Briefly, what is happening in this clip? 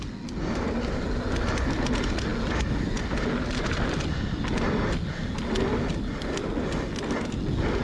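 Mountain bike rolling fast down a dirt flow trail: a steady rush of knobby tyres on packed dirt, with frequent rattles and clicks from the bike over bumps and jumps.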